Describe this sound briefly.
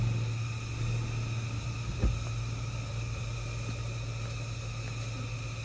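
Steady high drone of forest insects over the low hum of a Ford Escape SUV's engine as it crawls down a dirt trail.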